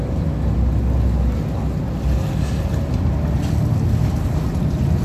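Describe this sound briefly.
Passenger ferry's engine and propellers working under load as the boat berths alongside a pontoon, churning the water, with wind buffeting the microphone.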